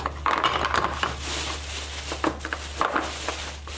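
Thin plastic shopping bag crinkling and rustling as abalone shell pieces are pulled out of it, with several short, sharp clacks of shell set down on a wooden workbench.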